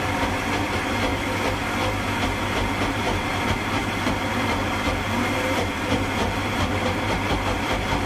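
Electric blender motor running at full speed with a small grinding jar, dry-grinding soaked red lentils into a thick paste with no water added. The whir is loud and steady throughout.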